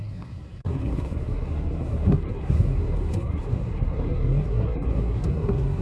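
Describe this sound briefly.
Dacia Duster engine running in low gear as it crawls over a bumpy dirt trail, its pitch rising and falling again and again with the throttle.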